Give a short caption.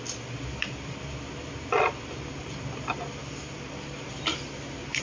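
About six faint, short clicks and taps of small plastic objects being handled on a tabletop: poster-paint jars and a paintbrush.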